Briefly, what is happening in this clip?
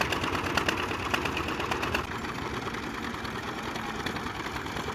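Farm tractor's diesel engine running, heard across several cut-together clips.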